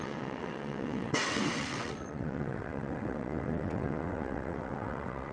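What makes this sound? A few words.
semi truck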